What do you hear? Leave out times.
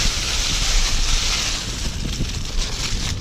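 Mountain bike descending a dirt trail: wind rumbling on the helmet or chest camera's microphone, with a continuous rush of knobby tyres rolling over dirt and dry fallen leaves. The hiss swells in stretches.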